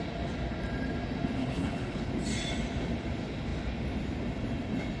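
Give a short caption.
An Intercity train of passenger coaches rolling out of the station past the listener.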